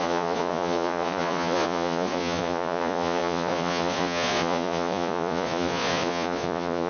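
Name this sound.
boat wind noise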